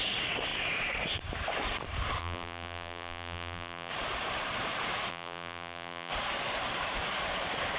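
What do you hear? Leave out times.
Garden fountain spouts pouring into a stone pool: a steady splashing rush of falling water.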